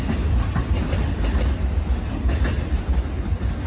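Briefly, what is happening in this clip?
Electric commuter train departing and accelerating past.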